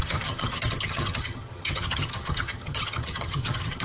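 Computer keyboard typing: a quick run of faint keystrokes with a brief pause near the middle.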